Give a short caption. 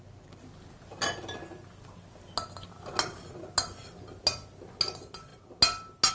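Metal spoon clinking against a stainless steel pot and mesh strainer while boiled black soybeans are scraped out to drain.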